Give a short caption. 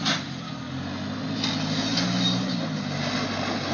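An off-road Jeep's engine revs up and down again and again while the Jeep crawls up over boulders.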